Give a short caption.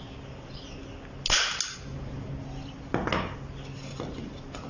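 Hand-operated metal staple gun firing a staple into thin wood strips.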